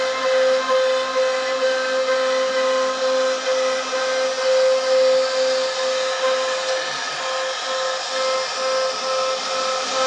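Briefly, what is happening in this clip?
CNC router spindle running at high speed with a steady whine while its profile bit mills a moulding along a wooden frame rail.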